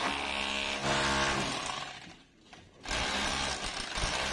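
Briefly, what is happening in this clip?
Bosch SDS rotary hammer in chisel mode, its pointed bit hammering into concrete and brick, with chunks breaking away.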